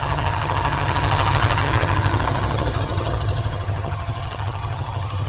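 Single-cylinder diesel engine of a two-wheel walking tractor running as it works a ploughed field: a rapid, even chugging that swells about one and a half seconds in and then eases off a little.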